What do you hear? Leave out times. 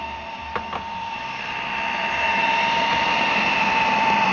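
Countertop food processor motor running at a steady high whine, grinding the kibbeh mixture so it comes out very smooth.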